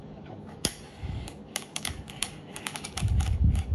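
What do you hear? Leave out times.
Plastic shrink-wrap film being cut and pulled loose around a small boxed product: irregular snips, clicks and crinkles, with a few dull bumps of hands handling the box.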